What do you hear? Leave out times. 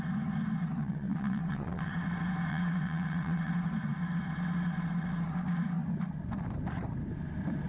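Motorbike engine running at a fairly steady pitch while riding, with wind rushing over the microphone.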